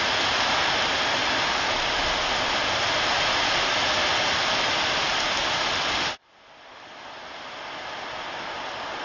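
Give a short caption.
Steady rain pouring onto a corrugated sheet roof and leafy plants, a dense even hiss.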